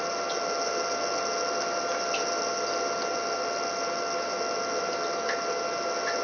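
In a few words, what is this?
push button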